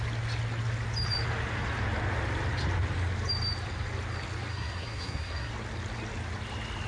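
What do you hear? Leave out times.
Creek water running steadily over its bed.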